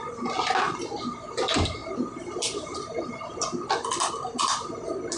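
Steamed blue crab shells being cracked and picked apart by hand: irregular sharp clicks and snaps, roughly one a second.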